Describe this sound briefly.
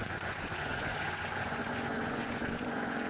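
Motorcycle cruising at freeway speed: a steady rush of wind over the helmet-free action camera's microphone with the bike's engine hum underneath, its tone fading in and out.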